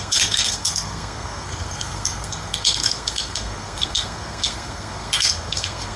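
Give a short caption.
Clicks and taps of small hard parts being handled, in irregular clusters.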